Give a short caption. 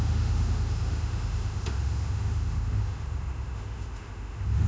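Dump truck's diesel engine running hard while the bed is tipped and the soil load slides out.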